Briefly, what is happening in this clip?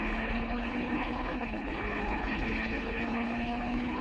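Race-prepared VW Golf GTI's four-cylinder engine revving in several quick rises and falls.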